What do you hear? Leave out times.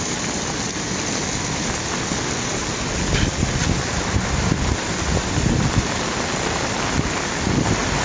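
Heavy monsoon rain pouring on a flooded street: a steady rush of rain and running water, with an uneven low rumble underneath.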